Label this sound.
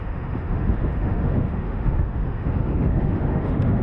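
wind noise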